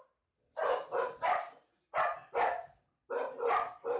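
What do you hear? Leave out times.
A dog barking over and over in short sharp barks, in quick runs of two or three with brief pauses between them.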